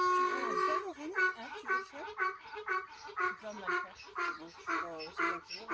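A miniature donkey braying: one long held note, then a run of short rhythmic honking hee-haw cycles about two a second.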